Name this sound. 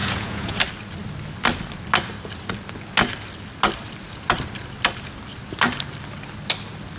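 chopping wood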